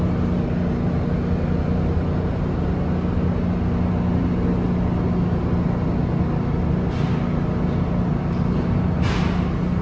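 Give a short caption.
New York City subway train at the platform: a steady electrical hum with four short hisses of air-brake air released.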